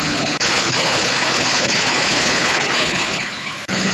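Tractor engine running steadily as it pulls a water tanker, with two brief breaks in the sound.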